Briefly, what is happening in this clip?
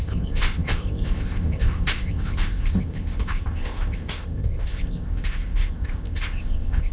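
Young tuxedo Coturnix quail peeping and chirping in a brooder: many short, sharp calls from several birds, over a steady low hum.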